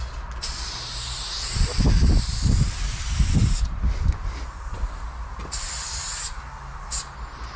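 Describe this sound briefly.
Aerosol spray paint can spraying in repeated bursts of hiss, starting and stopping as lines are drawn on a brick wall.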